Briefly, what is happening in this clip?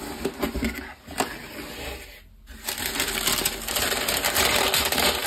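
Cardboard shoebox lid opened and white tissue paper rustling and crinkling as gloved hands fold it back.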